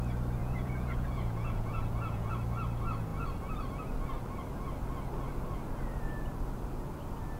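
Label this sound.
birds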